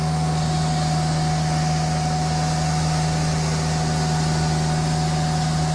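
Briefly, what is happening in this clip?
Nilfisk CR2250 ride-on sweeper-scrubber running steadily as it scrubs pavement: a constant droning hum with a steady whine above it and a hiss.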